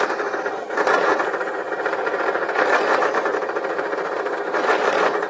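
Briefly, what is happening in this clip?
Bench drill press running steadily as its bit bores into a block of wood. The sound dips and swells a few times.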